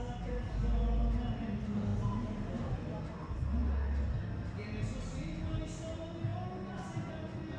Cra. 83b ### 29a - 40, Medellín, Belén, Medellín, Antioquia, Colombia - Exterior de cancha de arena Los Alpes
Toma de audio / Paisaje sonoro grabado con la grabadora Zoom H6 y el micrófono XY a 120° de apertura en horas de la noche. Se puede percibir el sonido de la música de un bar cercano al punto de grabación, algunas personas hablando y el motor de un coche que se enciende y se pone en marcha a pocos metros del punto de grabación.
Grabador: Andrés Mauricio Escobar
Sonido tónico: Música de bar cercano
Señal Sonora: Alarma y encendido de automóvil